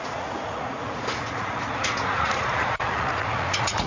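Steady low drone of an idling diesel engine, growing slightly louder after about two seconds, with a few sharp clicks near the end.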